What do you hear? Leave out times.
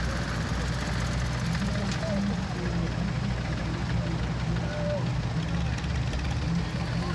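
Vintage farm tractor engines at a tractor pull.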